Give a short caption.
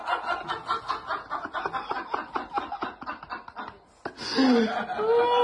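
A person laughing in quick, breathy snickers.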